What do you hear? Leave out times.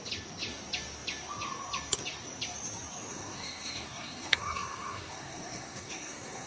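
Forest ambience.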